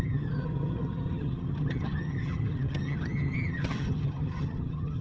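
Small family roller coaster running along its track, a steady loud rumble with wind buffeting the microphone.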